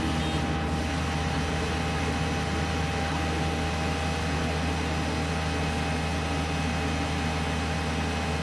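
Yamaha Aerox moped scooter running at a steady top speed with its rear wheel spinning on a police roller test bench, engine and roller making one unchanging loud sound. This is a speed check that read 56 km/h, just over the legal limit.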